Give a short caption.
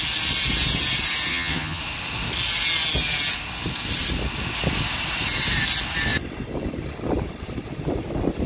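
Handheld angle grinder grinding the weld around a bronze bushing on a forklift steering axle arm.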